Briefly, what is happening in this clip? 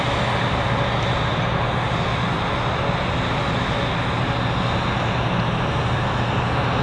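Grain cart's conveyor and the engine driving it running steadily, loading grain into a covered hopper rail car; a constant hum that holds the same pitch throughout.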